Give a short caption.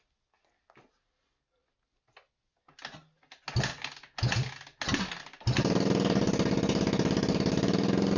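2014 Kawasaki KX250F's fuel-injected four-stroke single giving a few short bursts.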